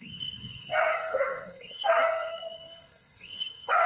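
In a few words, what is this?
dog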